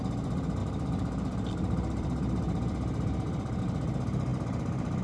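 Small excavator's diesel engine running steadily, a low even throb, as the machine works to shift a large fishing boat.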